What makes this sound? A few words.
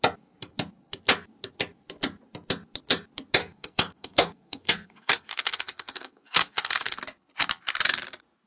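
magnet balls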